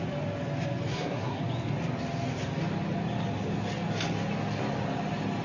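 Steady low background rumble, with one sharp click a little after four seconds in.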